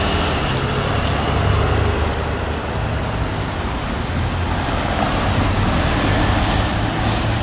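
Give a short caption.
Street traffic: cars and buses running past, with a steady low rumble.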